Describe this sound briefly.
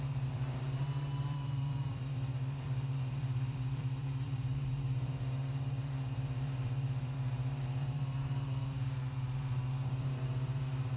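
Multirotor drone's electric motors and propellers humming steadily as it hovers, heard loud from its own onboard camera. The pitch shifts slightly as the motors adjust to hold position.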